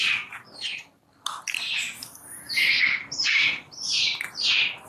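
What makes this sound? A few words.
baby monkey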